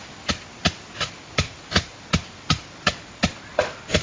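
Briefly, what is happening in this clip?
Food preparation sounds: scattered taps, rustling and crunching.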